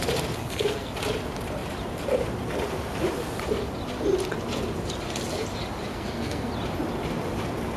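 Hoofbeats of a horse moving loose on a wet sand arena, cantering and then trotting, with short bird calls over them during the first half.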